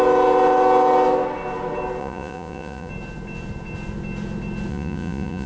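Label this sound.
train horn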